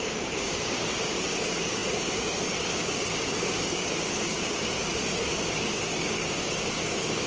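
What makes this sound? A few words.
ambient noise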